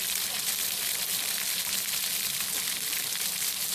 Park Stary im. Księcia Józefa Poniatowskiego, Białystok, Polska - fontanny-Teatr Dramatyczny
fontanny na Placu Józefa Piłsudskiego przed Teatrem Dramatycznym im. Aleksandra Węgierki
województwo podlaskie, Polska, European Union, 7 May